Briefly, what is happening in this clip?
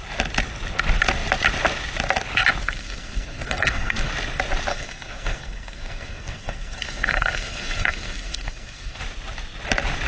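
Sliding and scraping on groomed snow during a descent, a steady hiss broken by irregular louder scrapes as the edges bite in the turns.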